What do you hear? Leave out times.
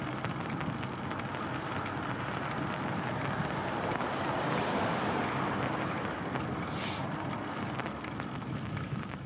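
Bicycle ride along a town road.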